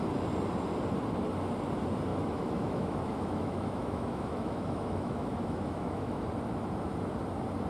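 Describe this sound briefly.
Shinkansen train noise at the platform: a steady rushing hum that slowly fades.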